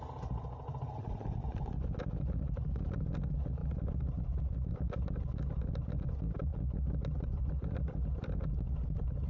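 Motorcycle engine picking up as the bike pulls away, then running steadily as it rides along a bumpy dirt track, with many short knocks and rattles.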